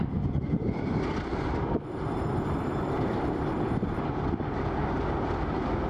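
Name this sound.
diesel locomotive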